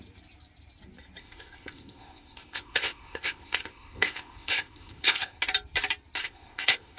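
Stainless steel box grater being knocked and tapped to clear off grated onion: sharp, irregular metallic clicks, about three a second, starting about two and a half seconds in after a quieter start.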